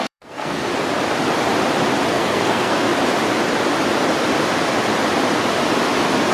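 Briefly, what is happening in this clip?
Creek water rushing over rapids, a steady, even rush.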